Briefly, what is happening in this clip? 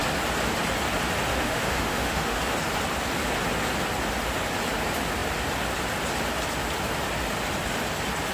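Heavy rain pouring down in a loud, steady, even hiss.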